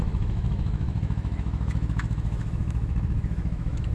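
A motor engine idling, a steady low hum with a few faint ticks over it.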